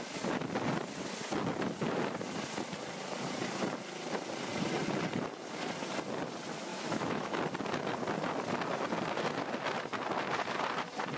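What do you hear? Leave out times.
Police Eurocopter EC135 helicopter lifting off and climbing overhead: loud rotor and turbine noise, with the rotor downwash buffeting the microphone.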